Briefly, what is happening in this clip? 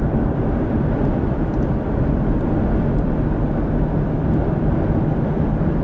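Steady in-car driving noise: engine and tyre rumble with rain hitting the windshield and the wipers sweeping.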